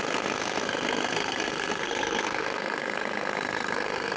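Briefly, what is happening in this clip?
Rock drilling rig boring a vertical hole into travertine marble: the drill runs loudly and steadily, a dense mechanical rattle over a steady machine hum.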